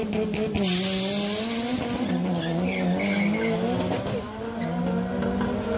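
Two drag-racing cars launching off the line with engines revving hard and a burst of tyre squeal about half a second in. The engine note then climbs and drops back at each gear change as the cars pull away down the strip.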